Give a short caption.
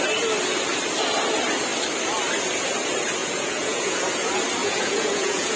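Steady din of a large railway workshop, with indistinct voices of workers talking in the background.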